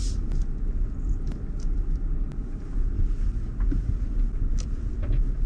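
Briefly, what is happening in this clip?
Land Rover driving slowly off-road over a rough, muddy track: its engine running low and steady, with scattered knocks and creaks from the body and suspension.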